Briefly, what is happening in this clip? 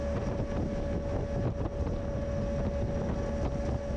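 Moving freight train heard from on board: a constant mechanical drone with one steady held tone over a heavy low rumble, plus wind noise, unchanging throughout.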